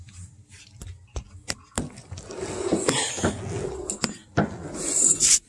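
Handling and movement noises: a few sharp clicks and knocks, then a rustling, rubbing noise that grows louder toward the end.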